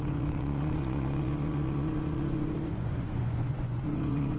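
Harley-Davidson Sportster 883 SuperLow's air-cooled V-twin running steadily at highway cruising speed. The steady drone breaks up for about a second about three seconds in, then settles back at the same pitch.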